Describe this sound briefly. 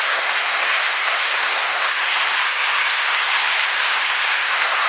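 Lake Superior waves breaking and washing over a pebble shore.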